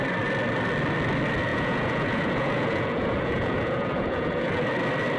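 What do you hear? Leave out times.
Motorcycle engine running steadily at road speed, heavily mixed with wind rush on the microphone, with a faint whine slowly rising in pitch.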